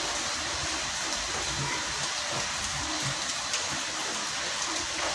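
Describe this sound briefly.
Steady rain falling on a wet street and pavement, an even hiss with a few sharper drop ticks.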